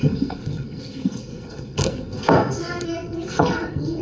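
Kitchen knife chopping through watermelon on a cutting board: three sharp chops about two, two and a half, and three and a half seconds in, the middle one loudest.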